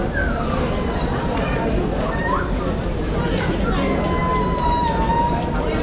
Soundscapes > Indoors
AMB - Frankfurt Airport, Gate B44 - 21Jun2025,2106H
Ambience of Frankfurt airport terminal gate B44, recorded with Shure Motiv 88 microphone connected to iphone.
Airport, AMB, Announcement, Frankfurt, Germany, People, Walla